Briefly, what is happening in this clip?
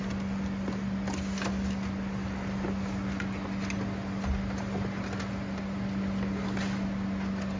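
Soft rustling and scattered light clicks of a wire and floor carpet being handled.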